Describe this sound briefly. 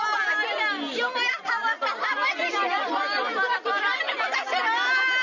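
Many voices talking and calling over one another at once in a packed room, a continuous din of overlapping chatter with no pause.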